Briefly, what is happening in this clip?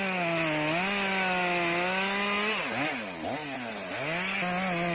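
Stihl MS 462 two-stroke chainsaw cutting through a log at full throttle. The engine pitch sags each time the chain bites into the wood and rises again as it frees up, several times over.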